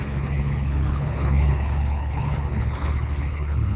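A motor vehicle engine running, a steady low drone that swells slightly around the middle.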